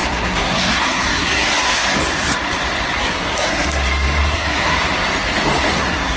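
Steady rumble of city street traffic, with a vehicle passing and swelling louder about four seconds in.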